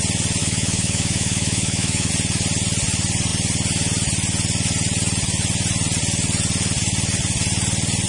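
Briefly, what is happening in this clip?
Water pump running steadily: a constant low hum under an even rushing hiss of spraying water, unchanging throughout.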